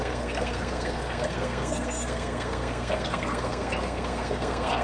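Water in a fish tank trickling and dripping steadily, with a faint low hum underneath.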